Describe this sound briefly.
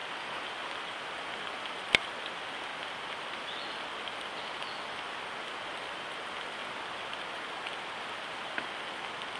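Steady hiss from a trail camera's microphone on a mountainside.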